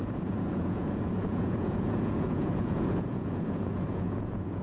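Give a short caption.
Car engine and road noise heard from inside the cabin while driving, a steady drone with a low hum.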